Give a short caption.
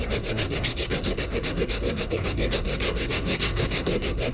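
A small plastic model part being sanded by hand, rubbed rapidly back and forth on a sheet of sandpaper to take down its edge.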